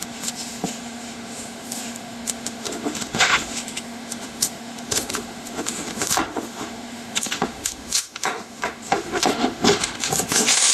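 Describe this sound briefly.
Lock pick and tension wrench working the pin tumblers of a Master No. 5 laminated steel padlock: irregular sharp metallic clicks and ticks, with a few short stretches of scraping as the pick works the pins.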